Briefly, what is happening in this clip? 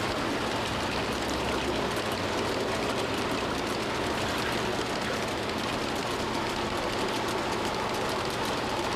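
G-scale model freight train rolling past on garden track: a steady rushing clatter from the wheels of many cars on the rails.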